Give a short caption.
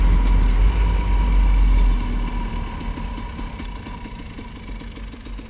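KTM 300 EXC two-stroke dirt bike engine running with wind noise on the camera mic as the bike rides and slows to a stop.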